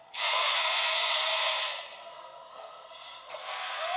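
Onboard sound decoder of a Broadway Limited Imports Santa Fe Blue Goose HO steam locomotive model playing a loud burst of steam hiss for about a second and a half as the locomotive starts off, then quieter hissing. Near the end a whine begins, rising steadily in pitch.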